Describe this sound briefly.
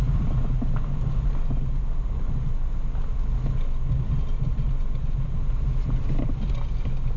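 Toyota FJ Cruiser driving slowly over a rough dirt trail, heard from inside the cabin: steady low engine and drivetrain rumble with tyre noise and scattered small knocks and rattles from the uneven track.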